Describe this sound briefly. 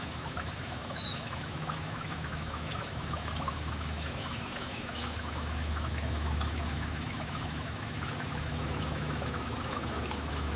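River water trickling over stones, with a steady high-pitched insect chorus.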